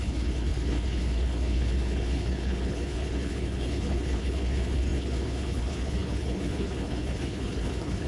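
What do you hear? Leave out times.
Bosch front-loading washing machine running its wool cycle.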